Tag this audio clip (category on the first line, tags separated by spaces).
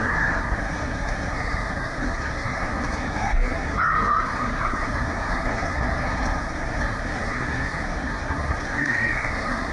Soundscapes > Nature
modified-soundscape data-to-sound raspberry-pi natural-soundscape soundscape weather-data phenological-recording sound-installation Dendrophone nature field-recording artistic-intervention alice-holt-forest